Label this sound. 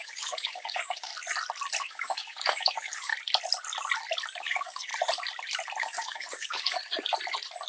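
water spout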